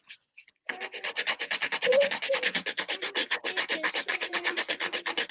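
Coloured pencil scribbled fast back and forth on paper close to a video-call microphone, colouring in a background: a dense run of quick scraping strokes, many per second, starting about half a second in.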